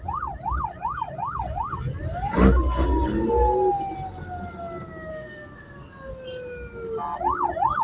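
Ambulance siren switching between a fast yelp of about three warbles a second and a wail: it sweeps up about two seconds in, falls slowly over about four seconds, then goes back to the fast yelp near the end. Road traffic rumbles underneath.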